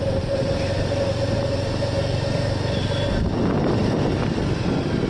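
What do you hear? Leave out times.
Ride in a small motor vehicle.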